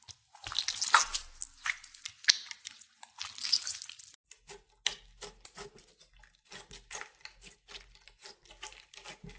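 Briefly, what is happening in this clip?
Hands squeezing and kneading slime: wet squelching and crackling in repeated swells.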